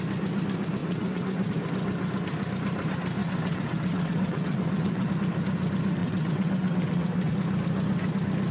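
1918 R & P steel-wheeled tractor's engine idling steadily, with an even, rapid beat of firing strokes.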